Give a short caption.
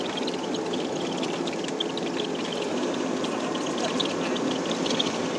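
Steady engine and road noise of a car, heard from inside the cabin while it drives along.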